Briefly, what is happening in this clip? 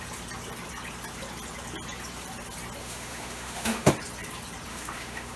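Water dripping and trickling off a handful of floating fern (Ceratopteris cornuta) as it is lifted out of the aquarium, over a steady low hum.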